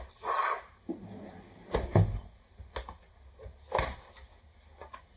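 Hand tools and a plastic screwdriver case being handled on a desk mat: a series of clicks and knocks with a short rustle about half a second in, the loudest a heavier thump about two seconds in.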